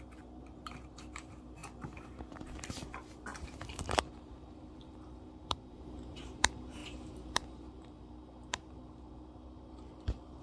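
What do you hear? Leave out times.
Small dog mouthing and chewing a small plastic bottle on carpet, the plastic clicking and crunching.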